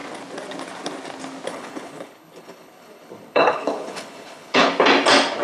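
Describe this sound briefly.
Metal motorcycle roller chain clinking and rattling as it is handled, pulled off the sprockets and laid down, coming in several bursts of clatter with quieter pauses between.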